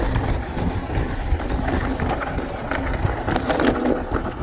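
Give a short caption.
Mountain bike rolling fast down a dirt and gravel track: tyres crunching over loose stones and the bike rattling with many small clicks, over a steady rumble of wind buffeting the microphone.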